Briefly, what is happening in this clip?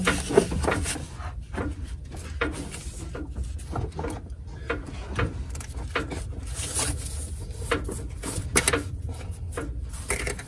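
Rubber serpentine belt being worked by hand onto engine pulleys: scattered soft rubs and clicks over a low steady hum.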